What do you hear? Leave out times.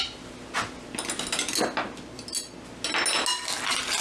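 Metal potato masher and spoon mixing lime juice into mashed avocado in a glass bowl.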